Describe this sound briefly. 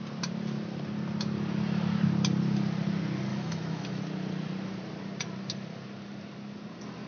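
A few light clicks of a spoon against a plastic tub and the cast-iron mold pan as batter is spooned into its cups.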